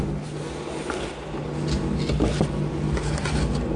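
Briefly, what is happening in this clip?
A plastic spoon stirring slime in a plastic cup: soft scraping and handling noise.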